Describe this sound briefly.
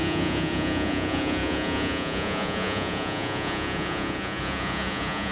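MTD snowblower's single-cylinder Tecumseh engine running steadily while it throws heavy wet snow.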